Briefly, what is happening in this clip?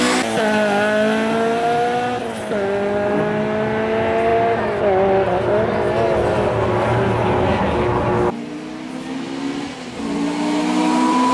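Race-prepared Honda Integra's four-cylinder engine at full throttle on a hillclimb run. The engine revs up hard and drops back with each gear change, again and again.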